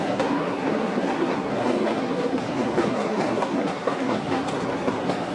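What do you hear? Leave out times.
Kalka–Shimla narrow-gauge toy train running, its wheels clattering steadily over the rail joints, heard from inside a coach.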